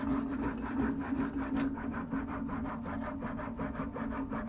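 Horizontal metal-cutting bandsaw running, its blade cutting through a 6061 aluminium bar: a steady motor hum under a fast, even rasping of the teeth in the cut.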